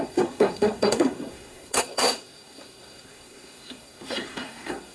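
Metal-on-metal tapping and clinking as the cast-iron end bracket of a Bridgeport mill table is worked loose and pulled off its shaft: a quick run of light taps, then two sharp louder clinks about one and a half seconds in, then a few softer knocks.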